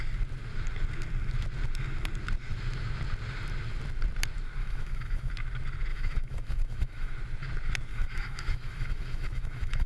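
Wind buffeting the microphone of a camera on a Yeti SB66 mountain bike riding fast down a slippery muddy trail, a steady rumble with tyre hiss. Sharp knocks and clatters of the chain and frame come through as the bike runs over bumps.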